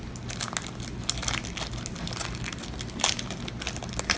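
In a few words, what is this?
foil wrapper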